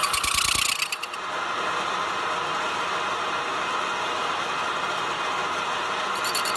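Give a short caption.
Metal lathe running, its spindle turning a starter ring gear while a turning tool faces it down.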